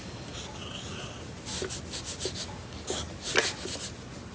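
Pencil scratching on notebook paper as a child writes a number, a few faint short strokes starting about one and a half seconds in.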